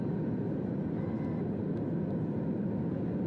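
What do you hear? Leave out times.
Passenger jet cabin noise heard by the window seat: the steady rush of engines and airflow, with a faint steady whine, as the airliner descends on approach to land.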